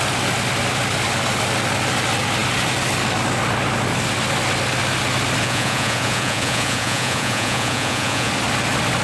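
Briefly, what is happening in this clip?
Jacobs seven-cylinder radial aircraft engine running on a test stand, turning a two-blade propeller with a loud, steady low drone.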